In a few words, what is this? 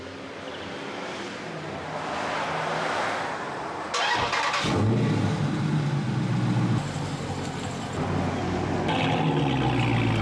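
car engine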